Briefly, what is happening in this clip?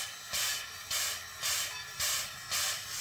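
Standing steam locomotive Baldwin No. 26 working its air pump.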